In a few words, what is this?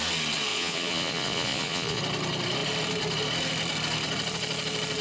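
moped engine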